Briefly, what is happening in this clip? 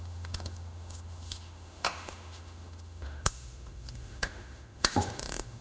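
Irregular sharp metallic clicks and taps of a wrench working the 12 mm bolts that hold an Acura Integra's distributor to the cylinder head, over a steady low hum.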